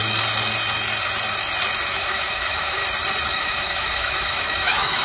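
Cordless drill spinning a large sprocket shaft through a roller chain to test-run it in its new bearing brackets: a steady whir with a faint whine, swelling briefly near the end.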